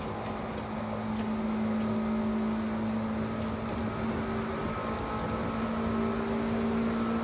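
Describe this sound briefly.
Tokyu 8500 series electric train running at high speed, its traction motors and gears giving a loud steady whine that rises slowly in pitch as the train keeps accelerating toward its 110 km/h top speed.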